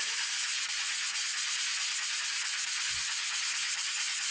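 A plastic six-sided die rubbed by hand on 1200-grit wet/dry sandpaper: a steady, even scratching hiss of fine grit on plastic, sanding the shiny finish down to a matte one.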